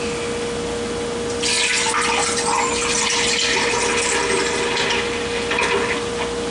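Almond milk poured from a carton into a blender jar, the liquid splashing into the jar. The pour starts about a second in and stops near the end, over a faint steady hum.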